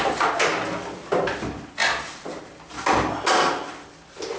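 Heavy battery cables being handled and fitted at an inverter's terminals: a string of scrapes and knocks, with two sharp knocks close together about three seconds in, the second the loudest.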